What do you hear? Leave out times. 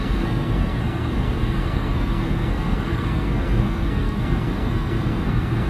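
Steady low rumbling background noise with a faint hum running through it, with no distinct event in it.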